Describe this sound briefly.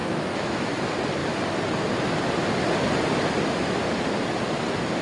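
Water rushing over small falls and rapids on rock ledges.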